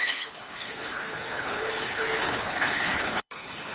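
A brief metallic clink of steel cookware right at the start, then low kitchen room noise; the sound cuts out for an instant near the end.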